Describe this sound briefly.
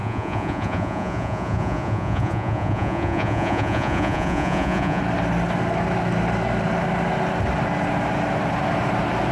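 Bobcat S300 Turbo skid-steer loader's turbocharged diesel engine running steadily, its pitch shifting a few times as engine speed changes.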